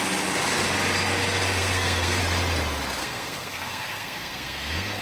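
Minibus engine running with a steady low drone as the van drives along. The drone drops away about three seconds in and comes back near the end.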